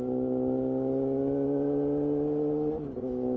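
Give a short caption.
Suzuki GSX-R750 inline-four engine running loud through an Akrapovic exhaust with a Spark silencer.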